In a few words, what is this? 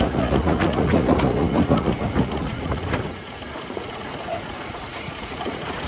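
steam locomotive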